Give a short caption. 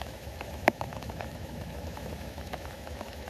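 Rain pattering close by.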